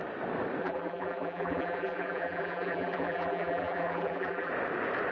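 Motorcycle riding at road speed: wind rushing and buffeting over the mounted microphone, with engine and tyre noise underneath and a faint pitched whine in the middle.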